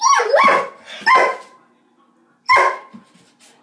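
Doberman barking: four loud barks, three in quick succession and one more after a pause of about a second.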